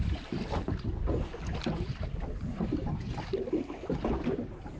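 Wind buffeting the microphone and water slapping against the hull of a small drifting boat, with scattered short knocks and clicks.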